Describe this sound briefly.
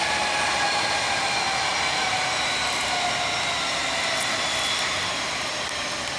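Airbus A319's twin IAE V2500 turbofan engines running at taxi power as the jet rolls slowly along the taxiway. Several whining tones slide slowly down in pitch over a steady rush.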